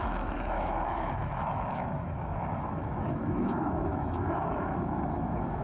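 F-35 fighter jet's single Pratt & Whitney F135 engine in afterburner, a loud steady rushing roar broken by sharp crackles.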